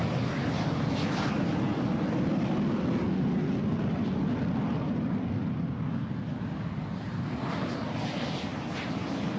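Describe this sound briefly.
Aircraft engine noise.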